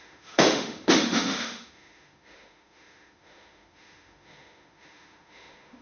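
An 80 kg loaded barbell dropped from overhead onto the floor: two heavy crashes about half a second apart as it lands and bounces, rattling away over about a second.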